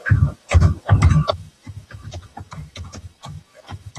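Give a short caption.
Computer keyboard typing.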